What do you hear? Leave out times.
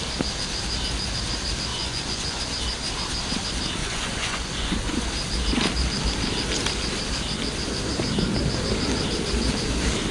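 Outdoor ambience.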